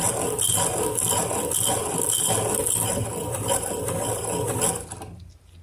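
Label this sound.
piston ring filer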